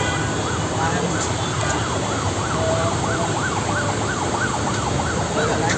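A siren-like tone sweeping rapidly up and down, several sweeps a second, over a steady low rumble of background noise.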